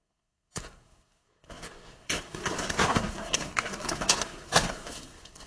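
Ice-climbing tools striking and scraping ice: a run of sharp knocks starting about a second in, with a low wavering hum underneath in the middle.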